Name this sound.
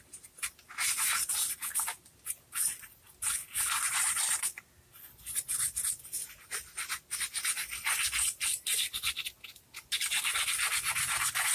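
paper rubbing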